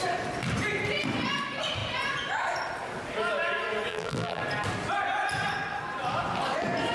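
Basketball game in a school gymnasium: a ball bouncing on the hardwood court in repeated sharp thuds, with players and spectators calling out.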